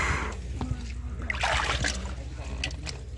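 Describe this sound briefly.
Muddy water splashing and sloshing in a small flooded hole in the mud as hands dig and grope in it.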